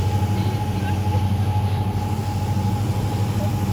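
Diamond DA42 Twin Star's twin engines and propellers droning steadily, heard inside the cockpit as the plane descends on approach: a strong low hum with a thin steady whine above it.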